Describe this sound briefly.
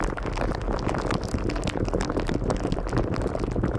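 Steady bubbling, liquid-like noise, full of small pops, with a steady low hum beneath it.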